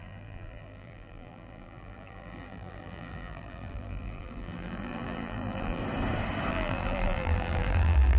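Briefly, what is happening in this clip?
A new Land Rover Defender towing an off-road caravan drives by on a sand track, its engine and tyres growing louder as it approaches.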